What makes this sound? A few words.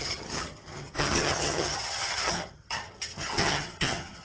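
scrap metal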